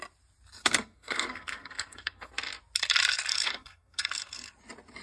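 Hard cured resin castings clicking, clinking and scraping against each other and a plastic container as they are handled: one sharp click about a second in, then several short rattles.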